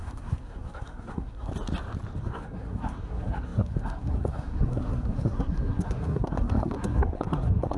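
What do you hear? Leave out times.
Horse galloping on turf, its hoofbeats in a fast, steady rhythm, heard from the saddle with heavy wind noise on the microphone.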